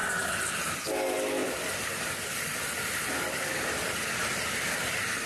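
Amtrak passenger train behind an electric locomotive passing at speed, a loud rush of wheels on rail and wind that fades near the end. The locomotive's horn gives a short blast about half a second in and a fainter note a couple of seconds later.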